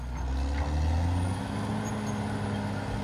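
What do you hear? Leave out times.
Caterpillar D6R XL bulldozer's diesel engine running under load as it pushes brush and soil, its pitch dropping and recovering several times as the engine lugs down and picks back up.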